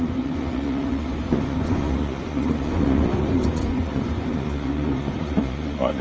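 Heavy truck's diesel engine running at low speed, heard from inside the cab as the truck creeps forward: a steady low rumble with a faint hum.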